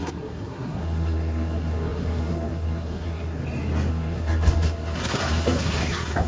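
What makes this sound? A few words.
vehicle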